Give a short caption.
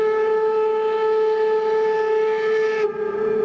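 Steam locomotive whistling.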